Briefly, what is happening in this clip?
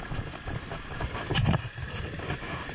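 ATV engine running steadily as the quad is ridden along a lane, with a constant whine over a rough low rumble.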